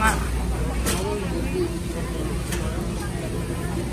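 Busy warehouse-store ambience: chatter of shoppers' voices over a steady low rumble of a loaded shopping cart rolling on a concrete floor, with a few sharp clicks and rattles.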